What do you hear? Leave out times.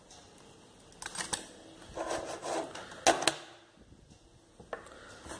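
Handling noise from a tablet and its plugged-in USB OTG cable.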